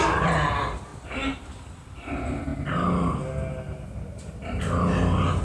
Sound effects > Animals
Ever wondered what the non-avian dinosaurs could have sounded like? This pig groaning can be used for dinosaurs. Fun Fact: Some stock dinosaur vocalizations were made by doctoring pig squeals. Recorded with an LG Stylus 2022.